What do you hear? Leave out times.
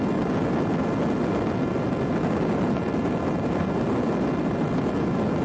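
Parrot Disco fixed-wing drone's electric motor and pusher propeller running steadily under climbing power, a steady whine over loud rushing air noise.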